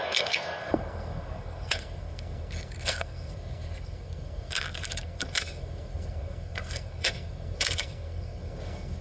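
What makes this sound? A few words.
pistol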